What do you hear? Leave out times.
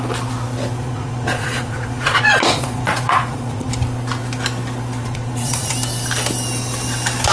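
Scattered plastic clicks and knocks of a camcorder and a tape cassette being handled, over a steady low hum.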